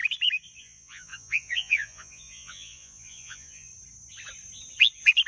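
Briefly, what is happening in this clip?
Red-whiskered bulbul singing.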